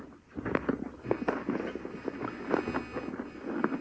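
Writing on a board during a lecture: a quick, irregular run of small taps and scratches.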